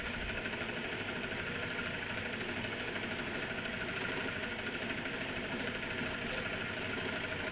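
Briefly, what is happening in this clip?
Singer 237 sewing machine running fast and steadily, stitching through fabric with the feed dogs pulling it along.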